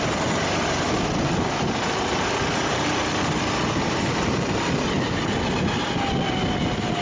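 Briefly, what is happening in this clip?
Go-kart engines running on the track, their pitch rising and falling with speed over a steady, noisy rumble.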